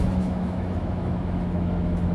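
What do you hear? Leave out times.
Isuzu Citiport 18 articulated city bus heard from on board, its drivetrain running steadily with a constant hum over a low rumble and a few light clicks.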